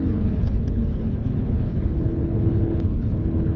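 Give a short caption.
BMW M3 E92's V8 engine heard from inside the cabin under hard driving, its pitch repeatedly climbing under acceleration and dropping back at each gear change or lift.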